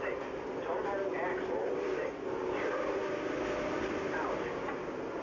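Indistinct talk from several people over a steady hum.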